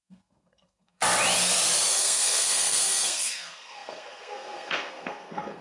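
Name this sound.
miter saw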